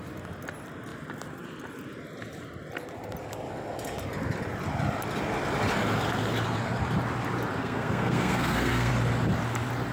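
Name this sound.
traffic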